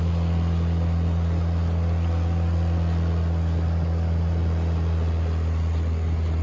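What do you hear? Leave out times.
A small boat's engine running steadily at speed, a constant low drone, with water rushing along the hull.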